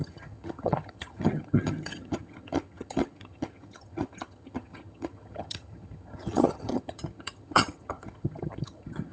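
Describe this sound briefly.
A person eating a Korean home-cooked meal of rice, soup and kimchi side dishes: steady chewing and crunching with short, sharp clicks of metal chopsticks and spoon against the bowls, and a few louder bursts of eating noise now and then.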